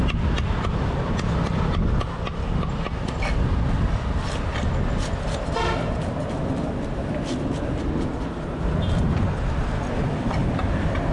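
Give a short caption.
Large knife scraping scales off tilapia on a wooden chopping block: a run of quick scratchy clicks over a steady low rumble of road traffic.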